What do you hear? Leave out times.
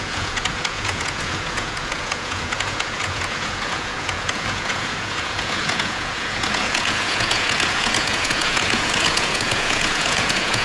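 HO scale model train running on KATO Unitrack sectional track, its metal wheels making a dense, steady clicking rattle over the rails and joints.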